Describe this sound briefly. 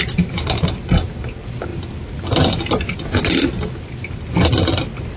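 The small winch of a 1:87-scale WSI Liebherr LTM 1750-9.1 model crane being wound in by hand, reeling up the hook line. It gives faint, irregular clicks in short bursts.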